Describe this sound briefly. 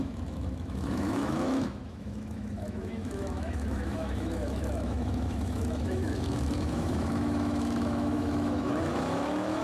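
Vintage muscle car engines accelerating hard down a drag strip, their pitch climbing and stepping through gear changes.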